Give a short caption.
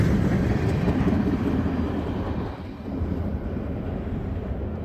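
Freight cars of a loaded trash train carrying waste containers rolling past close by, wheels clicking over the rail joints over a steady rumble.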